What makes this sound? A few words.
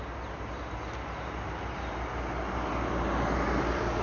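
vehicle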